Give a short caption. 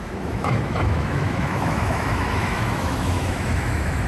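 City street traffic: steady road noise of passing vehicles.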